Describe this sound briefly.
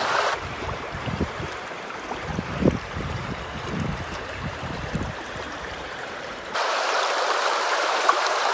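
Shallow stream rushing over stones, a steady water noise that changes level abruptly several times where clips are joined.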